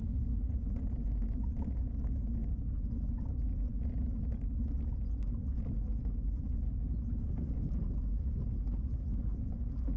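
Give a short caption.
Steady low rumble of wind buffeting the microphone of a camera riding on a moving bicycle, mixed with the drone of tyres on rough, cracked asphalt.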